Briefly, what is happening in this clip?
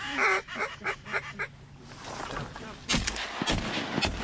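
Rapid, choppy duck quacking.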